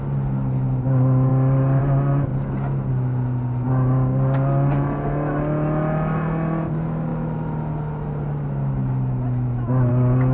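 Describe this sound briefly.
Škoda 130 rally car's four-cylinder engine, heard from inside the cabin, being driven hard on a stage.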